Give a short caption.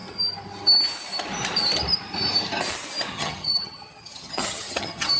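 Small vertical sachet packing machine (HTL-400) running.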